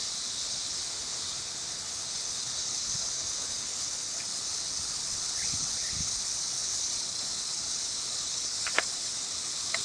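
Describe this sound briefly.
A steady, high-pitched insect chorus, wavering slightly in strength, with a few brief faint clicks.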